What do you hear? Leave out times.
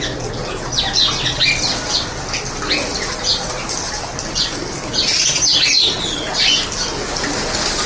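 Sparrows chirping: a steady run of short, high, repeated chirps.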